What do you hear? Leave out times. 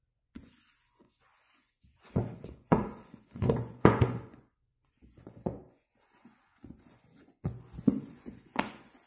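Paperback books being handled on a wooden tabletop: scattered knocks and thuds as the books tip over and fall flat.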